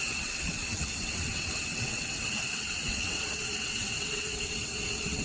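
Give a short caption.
F-15 Eagle's jet engines running at idle: a steady high-pitched whine over a constant hiss.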